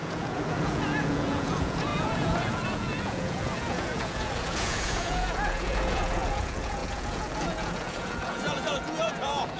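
Cargo trucks running with a low engine rumble, under a babble of many overlapping men's voices calling to each other. There is a brief hiss about four and a half seconds in.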